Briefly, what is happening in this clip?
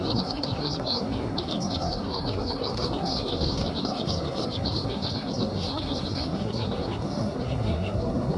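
Small birds chirping over a steady low background rush.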